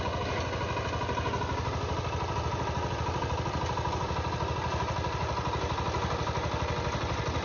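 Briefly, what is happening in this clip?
VST Shakti 130 DI power tiller's single-cylinder diesel engine running steadily under load while its rotary tiller blades churn through soil.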